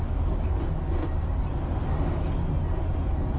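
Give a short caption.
Wrightbus StreetDeck double-decker bus on the move, its Daimler OM936 7.7-litre six-cylinder diesel engine running steadily under a deep, even rumble.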